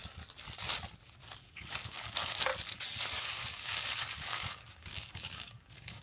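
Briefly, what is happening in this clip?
Clear plastic wrapper crinkling and tearing in quick irregular bursts as it is pulled off a bread bun by hand.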